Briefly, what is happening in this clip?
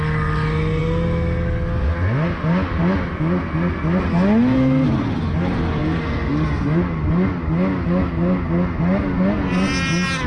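Two-stroke mountain snowmobile engine running while riding through deep snow, its pitch rising and falling with the throttle.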